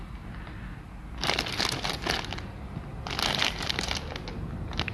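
Thin clear plastic bags of game dice and tokens crinkling and rustling as they are handled, in two spells of a second or two each.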